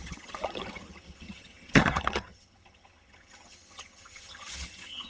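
Trout being rinsed by hand in river water: light sloshing and splashing, with one loud splash a little over one and a half seconds in.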